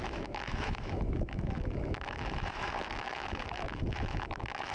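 Heavy waterfall spray from Niagara Falls pouring down like a downpour: a dense, steady rush of falling water with a deep low roar beneath it. Wind buffets the microphone, and drops strike the waterproof camera as short ticks.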